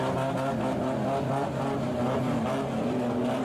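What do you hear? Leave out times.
A car engine with a loud exhaust running and being revved up and down again and again, over crowd voices.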